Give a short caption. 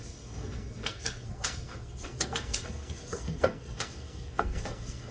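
Irregular clicks and knocks of kitchen things being handled and set down, over a steady low rumble.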